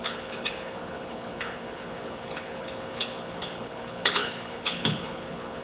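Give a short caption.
Scattered light metallic clicks and taps from a winch's roller fairlead and mounting hardware being handled and fitted by hand.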